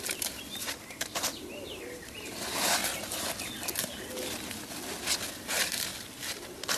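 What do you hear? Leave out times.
Fresh kaldirik (eastern borage) leaves and stalks being handled and stripped by hand.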